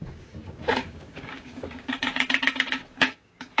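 Empty plastic buckets being handled: a single knock about a second in, then a quick run of light clicks, about ten a second, lasting roughly a second.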